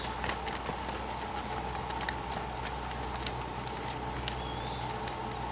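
Horse walking on a sand arena under a rider: faint, irregular light clicks and taps of hooves and tack over a steady low hum.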